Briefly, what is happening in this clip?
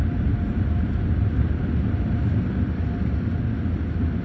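Car wash dryer blowers running, a loud steady rumble of rushing air heard from inside the car's cabin.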